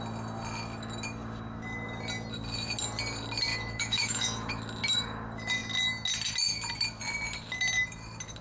Soundscapes > Urban
Small metal tubes shuffled around on a concrete floor. Recorded with a Zoom h1n.